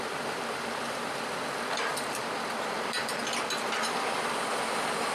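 Steady rushing background noise with a short run of sharp metallic clinks and rattles in the middle, the sharpest a little under three and a half seconds in.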